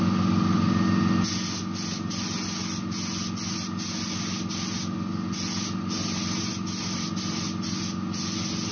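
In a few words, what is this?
blower motor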